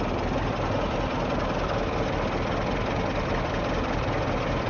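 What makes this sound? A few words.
diesel engine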